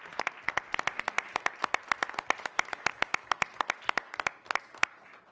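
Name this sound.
applause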